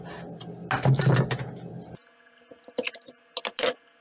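Short clicks, scrapes and clinks of a kitchen knife and a metal baking pan being handled while bologna is cut for the meatloaf, loudest about a second in. A few sharp clicks come near the end over a faint steady hum.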